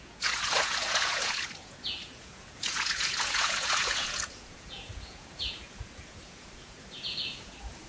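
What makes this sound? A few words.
pouring water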